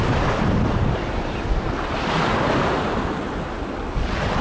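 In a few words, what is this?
ocean waves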